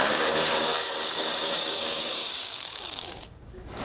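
Cordless electric ratchet spinning out a 10 mm headlight bolt: a steady motor whine with a hiss that starts abruptly, runs about three and a half seconds, then winds down in pitch and stops.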